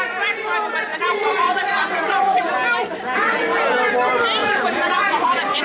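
Several people talking over one another at once: loud, overlapping voices with no single speaker standing out.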